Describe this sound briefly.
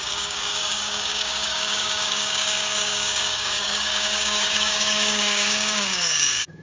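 Small electric drive motor and gears of a radio-controlled scale model two-wheel tractor whining steadily as it runs.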